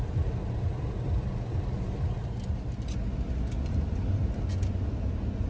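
Steady low rumble of a car heard from inside its cabin, with a few faint clicks.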